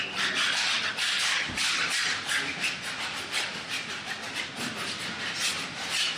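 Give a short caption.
Paintbrush strokes scrubbing across a large stretched canvas. It is a dense run of short, hissing rubs with brief pauses between them.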